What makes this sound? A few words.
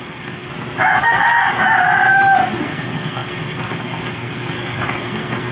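rooster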